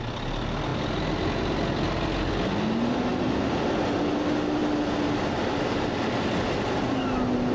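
Truck engine pulling away and gathering speed, its pitch rising about three seconds in and again near the end, over a steady rush of wind and road noise. It is heard from outside the cab, by the hood.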